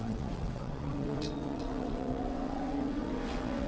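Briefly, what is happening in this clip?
BMW E36's M54B30 straight-six engine being driven hard on a race track, its revs climbing and dropping again and again through gear changes and lifts off the throttle.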